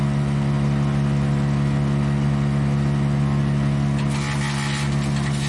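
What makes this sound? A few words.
wood chipper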